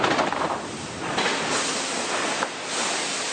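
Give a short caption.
Sawmill lumber-handling line running: the chain conveyors of a tilt hoist's lugged decline give a steady rattling clatter, with now and then the knock of boards shifting on the chains.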